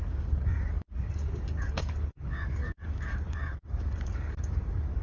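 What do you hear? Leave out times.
Metal pot clinking and clattering with leaves rustling, as leaf-wrapped fish are packed into a large metal cooking pot and its aluminium lid is set on.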